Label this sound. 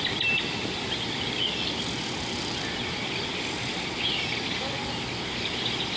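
bird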